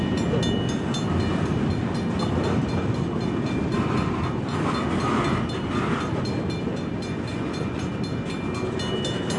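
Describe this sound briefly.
Freight cars rolling past at steady speed, their steel wheels rumbling and clacking over the rails. Thin high tones come and go above the rumble.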